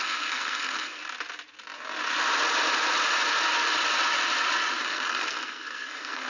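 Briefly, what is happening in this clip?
Ocean drum tilted slowly, its small beads rolling across the drumhead in a soft, wave-like rushing wash.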